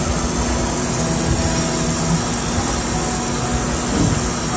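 Storm Vulcan 15AW crankshaft grinder running steadily, its wheel grinding a rod journal on a 454 big-block Chevy crankshaft under spraying coolant: an even hiss over a steady low hum.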